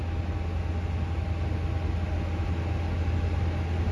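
Steady rush of a Toyota Sienna Hybrid's cabin heater blower running on full, with the engine idling underneath as a low, even hum, heard from inside the cabin. The engine is held running in maintenance mode to circulate coolant and purge air after a coolant refill.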